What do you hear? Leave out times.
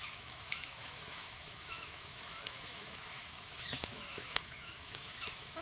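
Chickens clucking in the background over a low outdoor hiss, with scattered sharp clicks and taps from the wood-fired clay-pot cooking, as a wooden spatula stirs greens in the pot over the fire.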